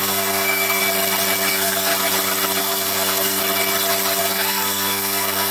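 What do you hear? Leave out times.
Homemade wood lathe's electric motor running steadily with a constant hum, spinning a wooden lure blank while a chisel is held against it to shape the wood.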